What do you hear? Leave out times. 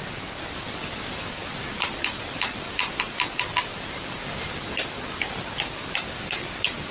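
Wooden pencils tapped and clicked against each other for ASMR.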